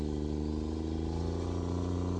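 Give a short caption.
2014 Ram 2500's 6.7 Cummins inline-six turbo diesel, heard at its 5-inch straight-out exhaust with an 8-inch tip, under full-throttle acceleration. The exhaust note climbs in pitch through a pull and falls back.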